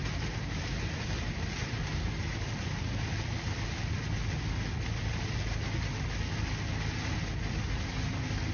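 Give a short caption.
Steady drone of a truck driving on a wet highway, heard from inside the cab: a low engine hum under an even hiss of tyres on the wet road.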